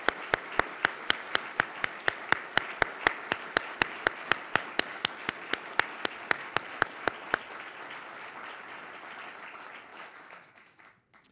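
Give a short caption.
Audience applauding.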